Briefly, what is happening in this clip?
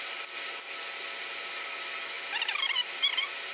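Lathe grooving a steel shaft under flood coolant: a steady machine whine and hiss.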